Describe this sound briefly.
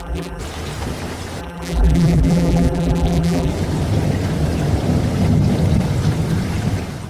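Low rumbling cooking noise from a pot of vegetables being stir-fried on the stove.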